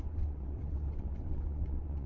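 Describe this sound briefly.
Car driving on the interstate: steady road and tyre rumble.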